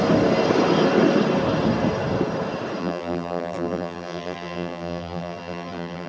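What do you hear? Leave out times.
Fokker 70 jetliner's twin rear-mounted Rolls-Royce Tay turbofans running loud with a steady whine during the landing rollout.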